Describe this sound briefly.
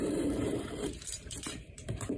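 Cardboard packaging being handled and pulled at.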